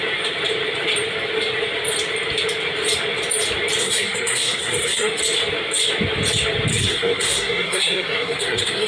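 Close-up eating sounds: chewing with many small, sharp mouth clicks, over a steady background hum. A few low thumps come about five and a half to six and a half seconds in.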